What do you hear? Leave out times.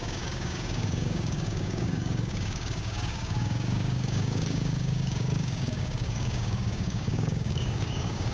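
Motorbike engine running at low speed in heavy street traffic, heard from the bike, mixed with the engines of surrounding motorcycles, tricycles and cars: a loud, steady low rumble.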